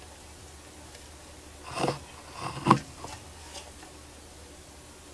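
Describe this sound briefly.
Pac-man frog gulping down a mouse in its tank.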